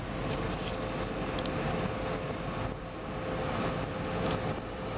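Steady engine and road noise heard from inside a moving vehicle's cabin, with a faint steady whine and a few light rattles.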